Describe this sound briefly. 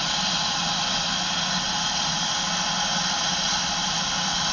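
Standing steam locomotive hissing steadily with escaping steam, with steady tones in the hiss.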